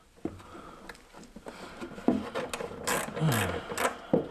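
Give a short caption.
Scattered knocks, clicks and scrapes of hands and a tool working a plastic VW T3 coolant expansion tank into its mount in the wheel arch while its screw is tightened.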